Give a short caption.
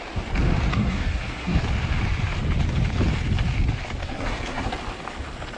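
Wind buffeting the microphone as a steady rushing noise, with gusts of low rumble and scattered clicks and rattles.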